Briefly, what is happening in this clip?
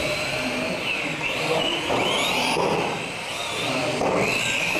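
Several electric radio-controlled mini racing cars lapping together, their motors whining high and overlapping, each pitch rising and falling as the cars accelerate and slow for the corners.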